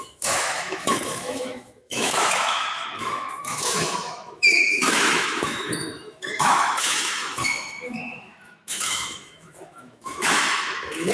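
Badminton rally: racket strings striking the shuttlecock about once a second, each hit sharp and ringing in the hall. Short high squeaks from shoes on the court floor run between the hits.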